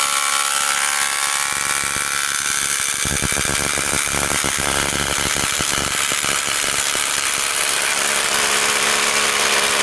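Panasonic EXENA EZ1HD1 18 V cordless hammer drill with built-in dust extraction, boring a hole into a concrete block in hammer mode: a steady motor whine over rapid hammer blows, the hammering heaviest in the middle. The drill stops shortly before the end, followed by two short bursts.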